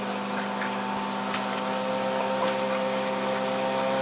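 A wooden spoon stirs caramel in a stainless steel pot as baking soda foams it up, giving a few faint ticks and scrapes over a steady machine hum.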